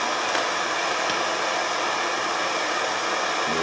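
Steady hiss of a propane blowtorch burning, with a faint click about half a second in.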